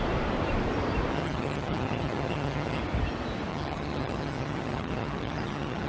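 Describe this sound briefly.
Outdoor ambience.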